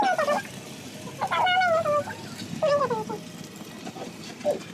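A cat meowing about four times, each call sliding down in pitch; the first is the loudest and the last is faint.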